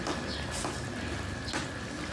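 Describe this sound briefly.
Chicken wings sizzling in sauce in a wok-style pan while a spatula stirs and turns them, with a steady hiss and a few sharp clacks of the spatula against the pan.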